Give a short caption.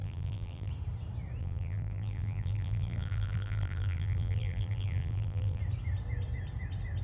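Wild songbirds singing and calling: many quick repeated chirp series and trills.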